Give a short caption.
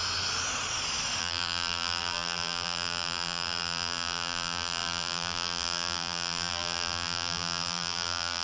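Hubsan H502E quadcopter's motors and propellers whining steadily in flight, the pitch wavering as it is steered.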